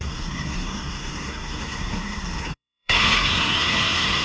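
An engine idling steadily with a constant low hum, in two stretches broken by brief cuts to silence; the second stretch, from about three seconds in, is louder and brighter.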